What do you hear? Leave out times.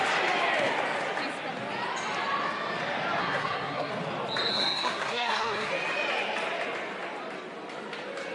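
Spectators talking in a gymnasium while a basketball bounces on the hardwood court, with the hall's echo.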